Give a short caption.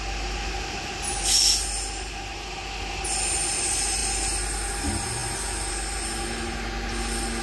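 Electric multiple-unit train pulling away from the platform, its traction motors whining in repeated rising steps as it gathers speed over a low rumble from the wheels.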